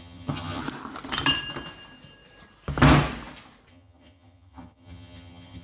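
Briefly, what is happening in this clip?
Metal parts being handled and set down: sharp clinks and knocks.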